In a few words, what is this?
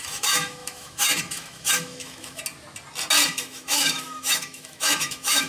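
saw file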